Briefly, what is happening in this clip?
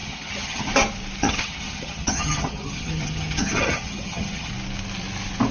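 Slotted metal spatula scraping and tossing vegetable Manchurian balls in a black wok, about a dozen strokes at uneven intervals, over steady sizzling from the frying food.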